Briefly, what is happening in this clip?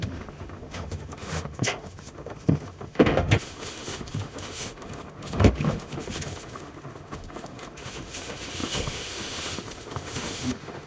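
Clatter of crockery and kitchen items being handled and set down on a wooden worktop and gas stove.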